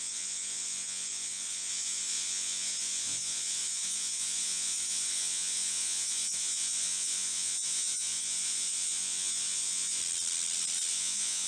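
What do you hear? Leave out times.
Handheld 1.5 kW laser welder welding sheet metal: a steady, unbroken high-pitched hiss from the welding head and weld, with a faint steady hum beneath.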